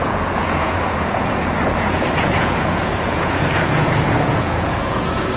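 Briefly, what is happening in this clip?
Busy street traffic and a heavy diesel truck engine running, with scattered sharp clanks from the construction work.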